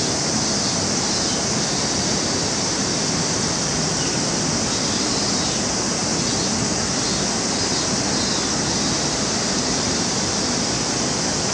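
Summer cicada chorus: a steady, dense high sizzle with no breaks.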